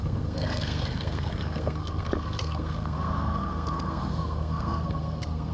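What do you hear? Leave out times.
Water lapping against a kayak hull over a steady low hum.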